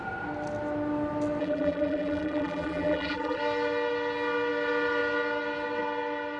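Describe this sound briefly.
An air-horn chord sounding in long held blasts with short breaks, over a siren whose wail rises and falls slowly.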